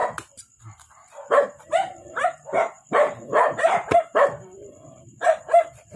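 A dog barking repeatedly: about a dozen short barks in quick runs, a brief pause a little past the middle, then two more barks.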